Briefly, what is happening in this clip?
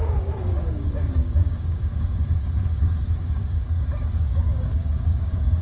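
Wolves howling in long drawn-out calls that glide up and down.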